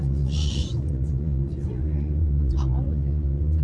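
Steady low rumble of an airliner cabin in flight, with a single short "shh" hush about half a second in.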